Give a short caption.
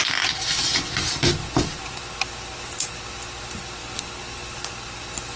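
Small plastic Lego pieces being handled and pressed together: scattered sharp clicks and short scrapes.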